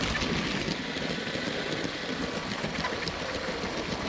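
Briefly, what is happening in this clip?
Lego train's small electric motor whirring steadily as the train runs along plastic track, picked up close by a camera riding on the train, with a few sharp clicks from the wheels over track joints.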